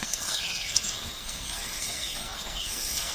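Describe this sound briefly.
Hooves of a horse and a steer on a dirt arena, faint scattered thuds over a steady low rumble.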